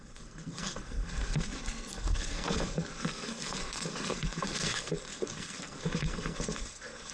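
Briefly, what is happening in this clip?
Vector Vortex e-bike riding over rough ground: a dense crackle of tyres with scattered knocks and rattles from the bike over bumps.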